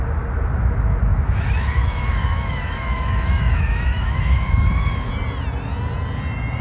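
Kai Deng K130 mini egg quadcopter's small motors whining in flight, the whine coming in about a second in and its pitch wavering and dipping as the throttle changes, over a low wind rumble on the microphone.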